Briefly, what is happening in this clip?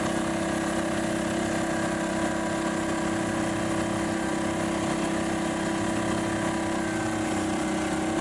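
Heavy diesel engines running steadily.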